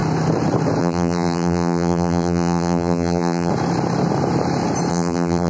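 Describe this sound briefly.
Steady engine drone and road noise of a moving vehicle, with wind rushing over the microphone.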